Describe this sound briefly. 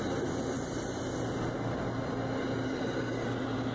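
NJ Transit diesel-hauled commuter train pulling out and rolling past.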